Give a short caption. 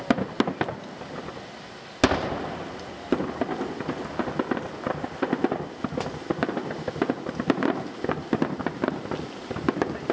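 A rapid barrage of aerial firework shells bursting: dense, overlapping booms and crackles.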